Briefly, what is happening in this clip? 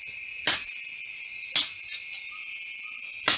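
A cricket calling.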